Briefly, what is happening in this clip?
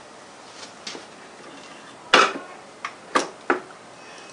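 Sharp metallic clicks and clinks of hand tools and small metal parts working the throttle linkage of a lawn mower carburetor.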